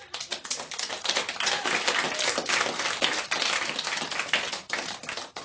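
A small audience clapping, dense irregular claps that thin out and fade near the end.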